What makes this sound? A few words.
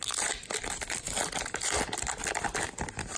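card pack wrapper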